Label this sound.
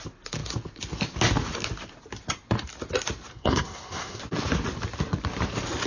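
cardboard box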